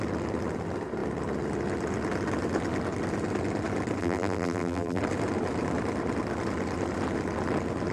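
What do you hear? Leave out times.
Sprint car engine heard from on board at low speed.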